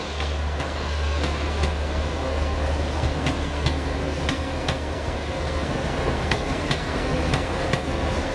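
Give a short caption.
ALCO-built Indian Railways diesel locomotives (a WDM-3A and a WDG-3A) with their engines running, a steady low rumble as one train draws past the other.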